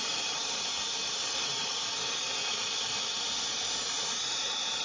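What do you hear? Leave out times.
Brazing torch flame hissing steadily as it heats a refrigeration compressor's brazed line port to unsweat the joint.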